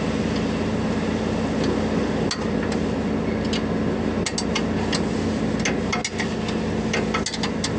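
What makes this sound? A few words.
wrench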